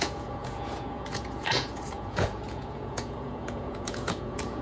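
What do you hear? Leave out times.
Tarot cards handled and laid down on a wooden desk: a scatter of sharp taps and clicks.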